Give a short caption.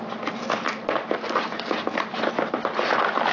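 Hands rummaging in the cardboard and plastic packaging of a quadcopter box.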